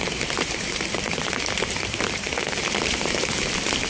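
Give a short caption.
Steady rainfall: an even hiss of rain with many separate drops ticking on a hard surface.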